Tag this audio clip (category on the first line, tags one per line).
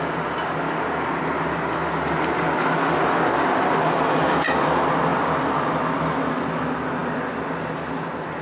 Soundscapes > Urban
birds
wings